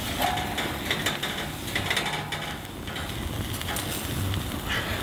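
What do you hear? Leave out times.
Campfire burning under a grill rack: a steady rushing with scattered crackles, and some wind on the microphone.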